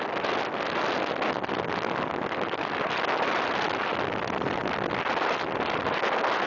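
Steady rush of wind over the microphone on a moving scooter, with the scooter running beneath it.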